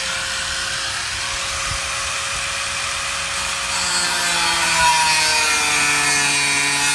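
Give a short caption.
Corded angle grinder cutting into a car's sheet-metal front fender.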